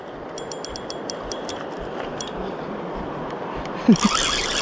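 Spinning reel being cranked to bring in a hooked king salmon: about four seconds in, the rotor whirs and a short squeak falls sharply in pitch, over a steady rush of river water. A quick run of light ticks comes in the first two seconds.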